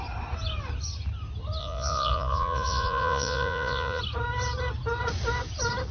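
Hen in a nest box calling as she lays an egg: long drawn-out calls that slowly drop in pitch, then from just past halfway a quick run of short clucks, about two or three a second. A steady low rumble runs underneath.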